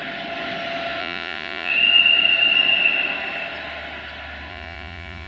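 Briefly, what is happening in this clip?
Diesel locomotive rumbling.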